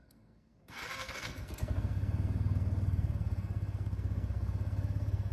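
Mondial Strada 125 scooter's single-cylinder engine cranked on the electric starter, powered by a newly fitted battery, for about a second before it catches about two seconds in and settles into a steady idle. It does not catch instantly, which the owner says is normal for this engine.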